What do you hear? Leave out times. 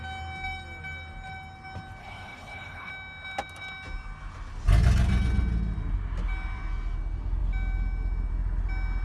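A truck's repeating dashboard warning chime sounding in the cab.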